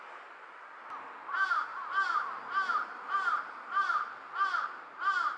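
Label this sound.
crow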